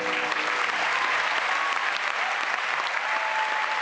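Concert audience applauding, the band's final chord dying away in the first half second.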